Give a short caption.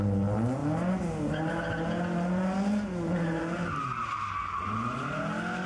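Ford Sierra drift car sliding sideways at full throttle.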